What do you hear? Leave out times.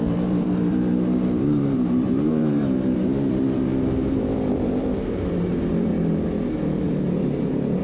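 Snowbike engine (a dirt motorcycle fitted with a track and front ski) running loudly under way, its pitch rising and falling with the throttle.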